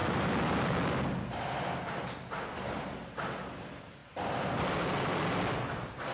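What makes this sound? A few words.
machine gun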